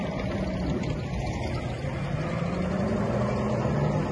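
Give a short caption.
Engine of a tracked armoured vehicle running under way, heard from on board, with the engine note rising and falling slightly as it drives.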